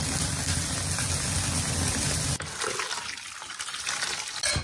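Steady rushing and crackling of an open wood fire singeing a cured pig's head, burning off its bristles. After a cut, quieter water pouring from a kettle over the head in a plastic basin, then a couple of sharp knocks near the end.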